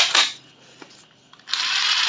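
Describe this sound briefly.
Makita TD136D 14.4 V brushless cordless impact driver run with no load.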